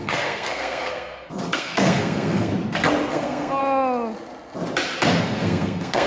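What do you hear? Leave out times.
Skateboard wheels rolling on a concrete floor, broken by several sharp clacks and thuds as the board is popped and lands.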